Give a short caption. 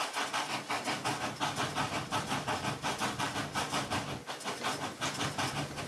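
Steam locomotive running, heard from inside its cab.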